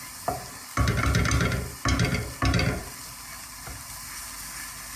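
Onion and garlic frying faintly in oil in a non-stick pot. A wooden spoon stirs and scrapes against the pot in a few loud strokes between about a half and two and a half seconds in.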